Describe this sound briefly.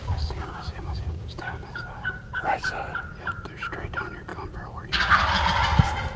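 Wild turkey gobblers gobbling again and again at close range, each gobble a quick rattling call.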